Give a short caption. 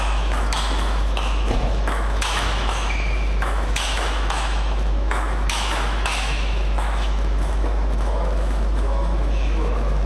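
Table tennis rallies: the ball clicking back and forth off the paddles and table in quick exchanges, in two bursts with a lull between points. A steady low hum runs underneath.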